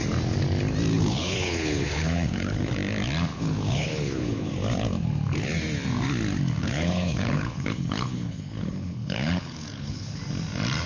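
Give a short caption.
Motocross dirt-bike engines racing on the track, revving up and dropping in pitch again and again as the riders shift and work the throttle, with more than one bike heard at once.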